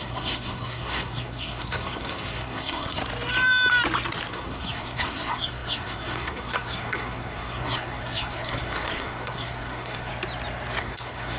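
Backyard chickens clucking, with one louder drawn-out call about three and a half seconds in and many short high chirps throughout. A few sharp clicks from hands working the soil and the plastic bottle are scattered among them.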